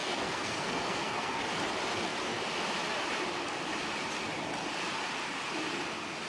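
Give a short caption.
Shake table running a simulated earthquake: a steady, loud rumbling clatter from the table and the solid-timber log house shaking on it.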